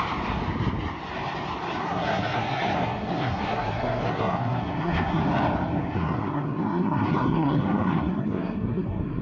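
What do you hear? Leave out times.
Fighter jet passing low and climbing away, its engine noise loud and continuous.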